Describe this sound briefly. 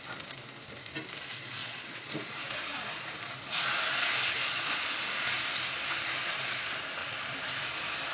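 Salmon steaks sizzling in a dry nonstick wok, frying in their own fat with no oil, with scattered small crackles.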